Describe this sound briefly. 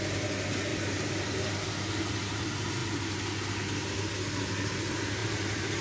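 Steady mechanical hum: an even low drone under a hiss that does not change, as of a motor running.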